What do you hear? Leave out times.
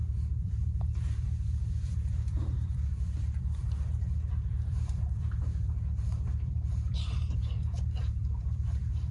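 Steady low rumble of an idling vehicle engine, with a few faint knocks of horses shifting inside a metal stock trailer.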